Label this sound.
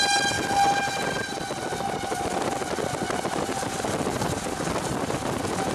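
warning siren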